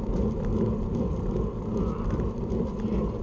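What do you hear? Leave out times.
Wind buffeting the bike-mounted camera's microphone with road noise from a road bike climbing at about 18 km/h: a steady, low, fluctuating rumble with no distinct events.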